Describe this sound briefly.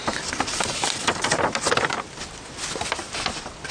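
A sheet of paper being folded and creased by hand, giving a run of crisp rustles and crackles.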